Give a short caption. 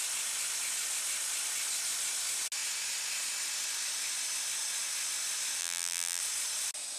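An industrial converting machine runs, feeding a white web of material over rollers and through a rotary cutter. It makes a steady high hiss with a mechanical rush underneath.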